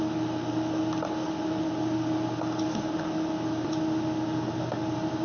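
Wireless keyboard clicking as it works the on-screen menus: about five sharp, scattered clicks over a steady electrical hum.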